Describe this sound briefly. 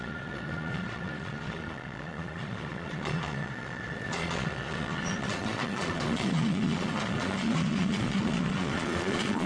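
JR Kyushu 103 series electric train pulling into the platform, its wheels clicking over the rail joints. It grows louder as it comes close, and its motor whine falls steadily in pitch as it brakes toward a stop.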